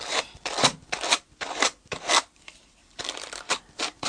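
A pair of Howard wooden hand carders with wire teeth drawn past each other in a rocking motion, the teeth combing through wool fibre to blend red and white colours: a series of short scratchy strokes, with a pause of about a second after the middle.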